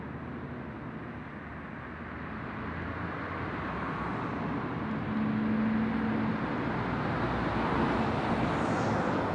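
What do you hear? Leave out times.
Heavy lorries and cars passing close on a roundabout approach.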